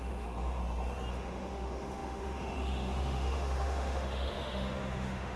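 Steady low engine hum of motor traffic on a busy city street, with street noise over it; the hum eases off about four and a half seconds in.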